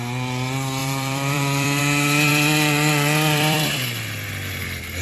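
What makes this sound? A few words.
dirt bike engine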